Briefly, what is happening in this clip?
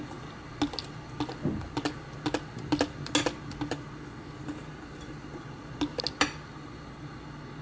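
Wire whisk beating thick cake batter in a glass bowl.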